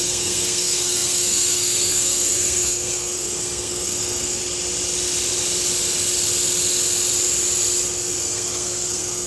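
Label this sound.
belt grinder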